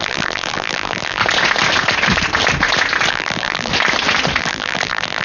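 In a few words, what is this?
audience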